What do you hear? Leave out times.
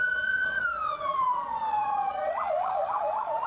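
Emergency-vehicle sirens from a passing column of fire engines and an ambulance, overlapping and changing pattern.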